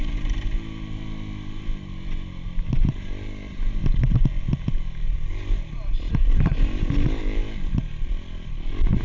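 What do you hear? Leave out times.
Dirt bike engine under way, revving up and dropping back as the rider works the throttle.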